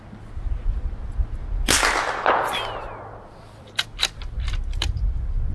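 A single shot from a scoped bolt-action precision rifle about two seconds in, its report trailing off over about a second with a second sharp crack half a second after it. Then a quick run of sharp metallic clicks, the bolt being cycled to chamber the next round.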